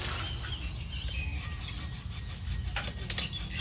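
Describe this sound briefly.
Small birds chirping and twittering steadily, with a few sharp snips of pruning shears cutting twigs.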